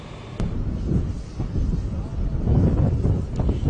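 Wind buffeting an outdoor microphone as a low, rough rumble. It cuts in suddenly with a click about half a second in, after faint hiss.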